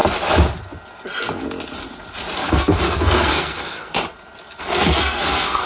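Rummaging in a cardboard shipping box: plastic packing rustles as plastic powder tubs are lifted out, with three dull knocks and a sharp click.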